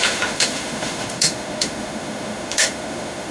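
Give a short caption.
Sharp plastic clicks and taps from a Sony Mavica MVC-FD70 floppy-disk camera as a battery is fitted into it and it is handled, about half a dozen scattered clicks.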